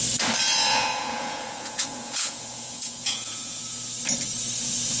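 A single shot from a 1943 Mosin-Nagant bolt-action rifle in 7.62x54R, about half a second in, loud with a long ringing tail. It is followed by a string of about six sharp metallic clicks and clacks over the next couple of seconds as the bolt is worked open and back to clear the rifle.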